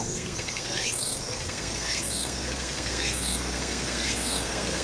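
Insects calling in an evening chorus, a short high buzzy call repeating about once a second, four times. A short sharp click at the very start.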